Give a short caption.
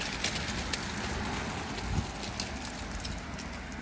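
A car driving past.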